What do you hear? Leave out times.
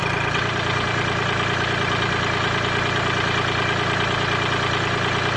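Compact tractor's diesel engine idling steadily, with a knocking clatter.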